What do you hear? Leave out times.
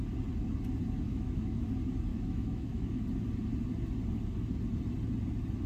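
Steady low rumble of an airliner's cabin during landing rollout, as engine and runway noise come through the fuselage while the jet slows and turns off toward the taxiway.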